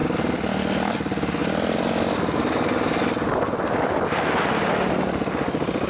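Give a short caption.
Dirt bike engine ridden hard over a motocross track, its pitch rising and falling as the throttle is opened and chopped.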